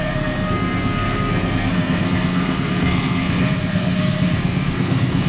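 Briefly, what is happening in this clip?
Diesel locomotive hauling a passenger train past at speed.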